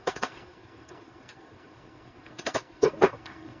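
Hammer tapping a steel pin punch to drive the lever pivot pin out of a Shimano 105 ST-5500 shift/brake lever. There is a quick run of light metallic taps at the start and a few more about three quarters of the way in.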